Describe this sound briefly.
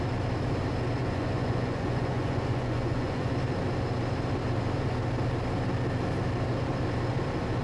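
Ship's engine-room machinery running steadily: a loud, even drone with a deep hum and a few steady whining tones over it.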